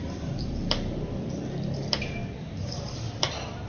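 Metal coconut scraper raking through firm set gulaman in a plastic tub: three faint scraping strokes, each ending in a light click, about a second and a quarter apart.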